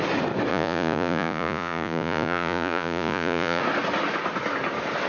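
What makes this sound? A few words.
freight train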